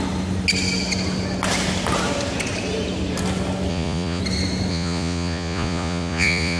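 Badminton rally: sharp racket-on-shuttlecock hits every second or two, with short high squeaks of shoes on the court mat, over a steady low hum.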